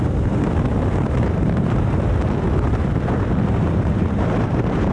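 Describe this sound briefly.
Motorcycle cruising at steady highway speed: loud, constant wind rushing over the microphone, with the engine and road noise running underneath.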